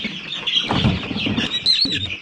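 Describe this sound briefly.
A brood of many young chicks peeping continuously.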